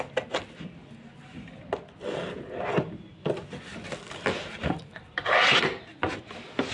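A cardboard shipping box being cut open by hand: irregular scraping and rubbing on the cardboard, with scattered sharp clicks and a louder rasp about five and a half seconds in.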